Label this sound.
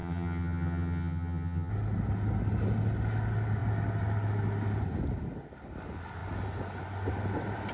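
diesel engine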